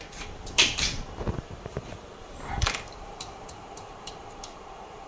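Clicks and knocks of small tools and parts being handled on a repair workbench: two louder knocks about a second in and near three seconds, then a few light ticks.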